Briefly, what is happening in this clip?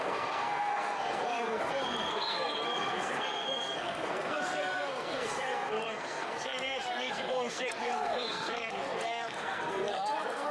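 Arena crowd chatter: many voices talking over one another at a steady level, with a few brief high tones now and then.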